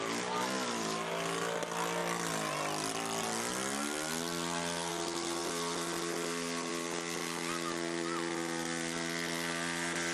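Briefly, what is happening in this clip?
A single motorcycle engine revved over and over.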